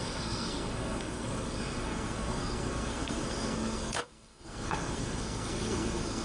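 A bow shot: the bowstring snaps sharply on release about three and a half seconds in, and the sound drops out briefly after it. Under a second later there is a faint tick as the arrow hits the foam target about 66 yards off.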